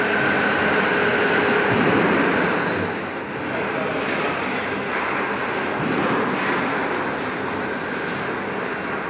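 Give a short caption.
Steel decking roll forming machine running.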